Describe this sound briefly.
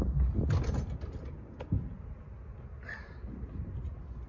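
Metal roof access hatch being pushed open, with rattling, clicks and creaks of the lid and its hardware.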